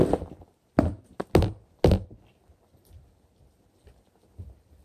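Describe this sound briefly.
Repeated knocking and thumping as the roach packaging is tapped against a container to shake the nymphs out.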